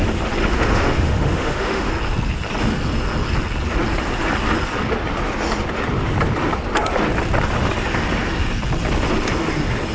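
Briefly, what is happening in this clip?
Hardtail mountain bike rolling fast down a dry dirt trail.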